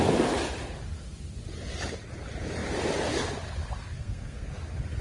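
Small waves lapping and washing up on a sandy shore, in surges that swell and fade, loudest just after the start and again about two and a half seconds in.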